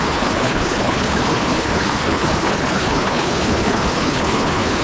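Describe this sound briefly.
Mountain stream pouring over a waterfall: a loud, steady, unbroken rush of water.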